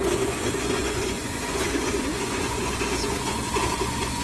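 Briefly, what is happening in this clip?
Self-serve coffee dispensing machine running after a button press, its motor and pump whirring as it fills a paper cup.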